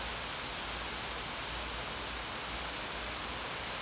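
Steady, unbroken high-pitched chorus of insects in the trees, one continuous shrill tone.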